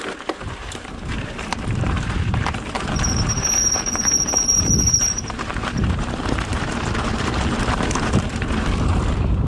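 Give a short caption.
Mountain bike riding fast down a dirt forest singletrack, heard from a camera on the bike or rider: steady wind rush over the microphone with tyre roar and the rattle and knocks of the bike over roots and bumps.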